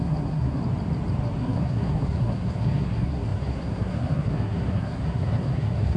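Low, steady engine rumble of a motor vehicle, growing louder near the end.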